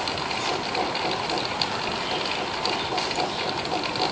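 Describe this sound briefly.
Steady watery hiss of an aquarium filter running, with a couple of faint clicks.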